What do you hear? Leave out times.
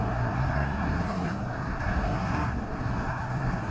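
Motorcycle engine accelerating hard, its pitch climbing.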